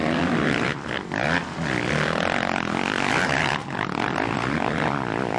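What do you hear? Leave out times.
Motocross bike engines revving hard as the bikes race past, their pitch rising and falling with the throttle and gear changes.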